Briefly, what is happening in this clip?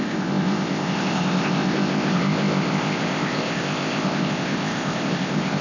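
City street traffic: a steady low rumble of vehicles running and passing by.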